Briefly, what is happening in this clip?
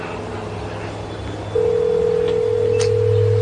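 Telephone ringing tone heard through the handset on an outgoing call.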